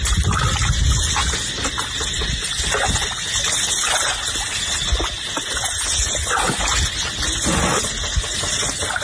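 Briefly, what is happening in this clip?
Water splashing and dribbling as elephants' trunks spill water into a pool: irregular small splashes and drips.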